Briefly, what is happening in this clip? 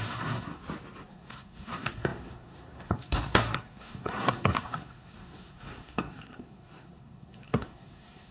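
Hands pulling a plastic XT60 connector apart from an RC battery pack.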